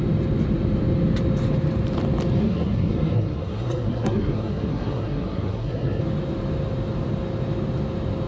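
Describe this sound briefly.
Airliner cabin noise during the climb after takeoff: a steady engine and airflow rumble with a steady whine held on one note.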